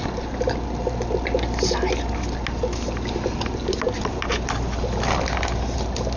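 HHO (hydrogen-oxygen) gas bubbling from a tube into an upturned water-filled bottle in a bucket, making irregular small pops and ticks, with a sharper click about three and a half seconds in. The gas is filling the bottle by pushing the water out, which measures the generator's output.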